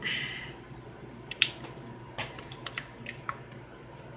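Rubber spatula scraping thick cheesecake batter out of a mixing bowl into foil pie pans: soft wet squishing and plopping with a handful of sharp clicks and taps of the spatula against the bowl, the loudest about one and a half seconds in.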